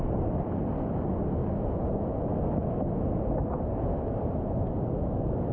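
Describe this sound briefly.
Rushing whitewater of a river rapid as a kayak runs it, close to the microphone, a loud steady roar of water.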